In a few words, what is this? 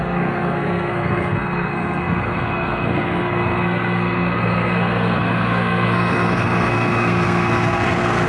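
diesel engine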